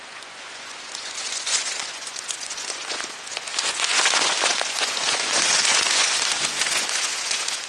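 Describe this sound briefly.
Thin plastic bags crinkling and rustling.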